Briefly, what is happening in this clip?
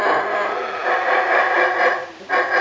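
Howler monkey howling.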